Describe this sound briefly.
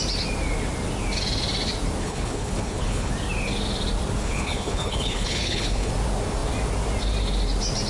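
Dawn chorus: several songbirds singing at once, their short trilling and warbling phrases overlapping and following one another without pause, over a steady low rumble.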